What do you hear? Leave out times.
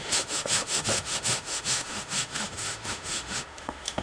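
Folding hand saw cutting wood in several runs of quick back-and-forth strokes, with short pauses between runs.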